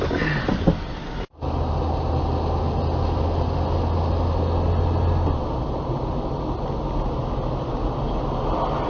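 Steady road and engine noise inside a moving car at about 55 km/h, with a low drone that stops about five and a half seconds in. The sound cuts out for a moment about one and a half seconds in, where one vehicle's cabin noise gives way to the next.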